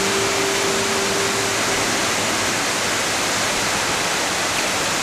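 Mountain valley stream rushing, an even, steady hiss of running water.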